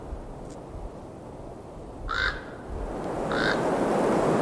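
A crow cawing twice, short harsh calls a little over a second apart, over a steady hiss that grows louder about three seconds in.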